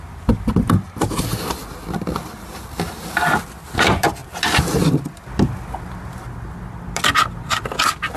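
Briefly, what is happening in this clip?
Handling noises from work on a tailgate gas strut and its trim.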